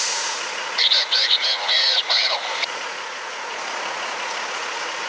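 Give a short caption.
Brandt road-rail truck's engine running steadily as it moves a cut of gondola cars, with three loud hisses of air brakes venting and brief high-pitched squeals from the moving cars.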